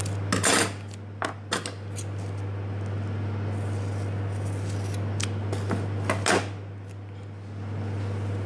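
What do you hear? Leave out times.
Scissors snipping tape in a few short, sharp cuts.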